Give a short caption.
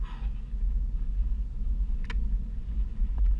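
Steady low rumble of a Onewheel XR+ electric board riding over a dirt trail, its tyre rolling on the ground with wind on the microphone, broken by a few sharp clicks.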